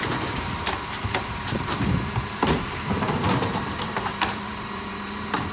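Terberg OmniDEL electric bin lifter on a Mercedes-Benz Econic bin lorry lifting, tipping and lowering a plastic wheelie bin: a run of knocks and clatters from the bin and lifter over the lorry's running engine, with a steady hum joining about two-thirds of the way in.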